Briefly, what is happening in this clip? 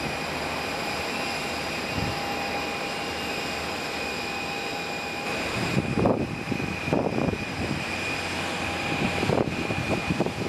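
Steady mechanical whine over a low hum.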